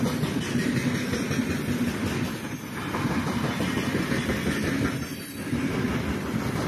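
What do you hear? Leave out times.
Freight train of loaded open-top gondola wagons rolling past: a steady rumble and clatter of steel wheels on the rails.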